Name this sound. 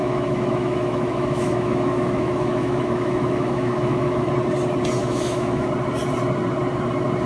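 machine hum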